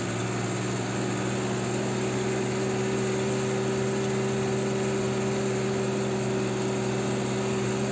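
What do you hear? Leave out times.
New Holland 54C tractor's diesel engine running as the tractor drives along.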